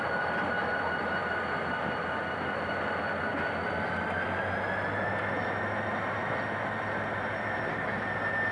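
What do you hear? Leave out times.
Passenger coaches rolling slowly past on the rails, a continuous rumble with a steady low hum. Over it a steady high-pitched tone with overtones holds its pitch.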